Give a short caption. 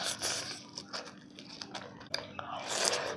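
Biting and chewing crisp fried fish eaten by hand, with crunches and sharp mouth clicks.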